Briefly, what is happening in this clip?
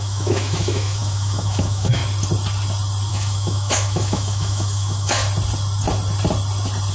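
Gloved hands working olive oil and seasoning into sea bass fillets in a stainless steel bowl: scattered clicks and knocks.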